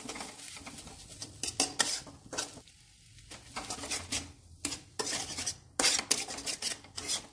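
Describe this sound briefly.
Spatula scraping and clanking against a steel wok as chow mein noodles are stir-fried, over a light frying sizzle.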